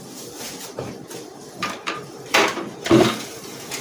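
A samurai armour cuirass being lifted out of a bubble-wrap-lined cardboard box: plastic wrap rustling, with several knocks and clatters as the armour bumps the box, the two loudest a little past the middle.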